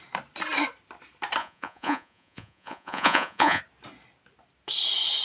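Scattered light clicks and clatters of plastic toys being handled: a doll and a small plastic toy chair shifted about on a tabletop. Near the end comes about a second of steady hiss.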